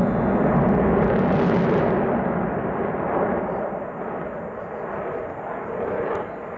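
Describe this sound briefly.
An F-22 Raptor's twin Pratt & Whitney F119 afterburning turbofans roaring during a display flight.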